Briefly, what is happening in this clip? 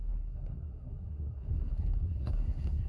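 Low, steady road and engine rumble of a Skoda Kodiaq heard from inside the cabin while it drives.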